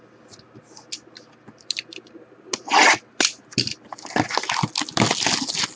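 Plastic shrink wrap being handled and pulled off a sealed Topps Five Star baseball card box: a few faint handling clicks, then a series of crinkling, tearing bursts from about two and a half seconds in.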